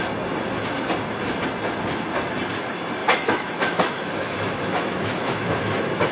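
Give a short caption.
Train wheels rolling along the track: a steady rumble broken by repeated clickety-clack as the wheels cross rail joints.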